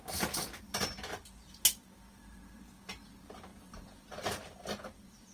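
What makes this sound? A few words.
plastic parts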